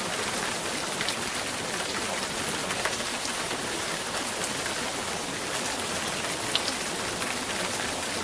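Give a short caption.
Steady rain ambience with a few scattered drop ticks, used as the masking track of a subliminal recording.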